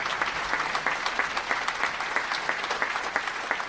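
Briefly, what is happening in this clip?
Large audience applauding.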